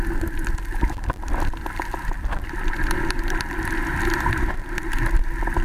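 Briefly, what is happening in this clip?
Muffled underwater sound picked up by a camera held beneath the surface.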